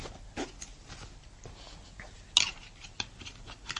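Handling noise from a fabric flight bag being turned over: soft rustling with scattered light clicks from its zipper pulls and clips, the sharpest click about two and a half seconds in.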